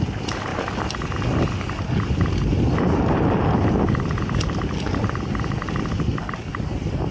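Mountain bike rolling fast down a dry dirt trail: wind buffeting and tyres rumbling over loose gravel, louder for a couple of seconds near the middle, with the rear freehub clicking rapidly while the rider coasts.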